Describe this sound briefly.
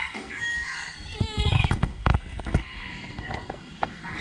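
Bird calls.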